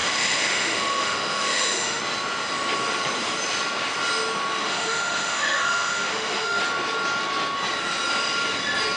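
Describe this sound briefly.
Freight train wheels squealing against the rails, a shifting mix of high squealing tones with scattered clicks of wheels passing over rail joints.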